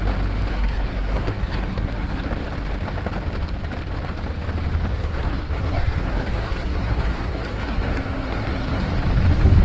St Pierre le Moûtier, N7, Rain and thunderstorm
France, rain, thunderstorm, car, road traffic, binaural